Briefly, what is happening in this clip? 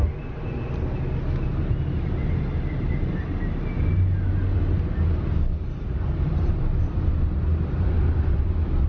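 Inside a moving car in city traffic.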